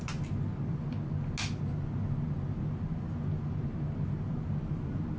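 Steady low room hum, with a few light clicks from handling makeup items such as an eye pencil and a compact, the sharpest about one and a half seconds in.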